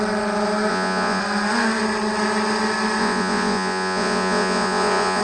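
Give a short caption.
Autel X-Star Premium quadcopter's propellers and motors whirring steadily as it descends.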